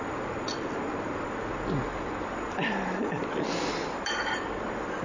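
Children eating noodles with forks from plates: a few short vocal noises and a breathy sound about three and a half seconds in, then a fork clinking against a plate with a brief ringing, over a steady background hiss.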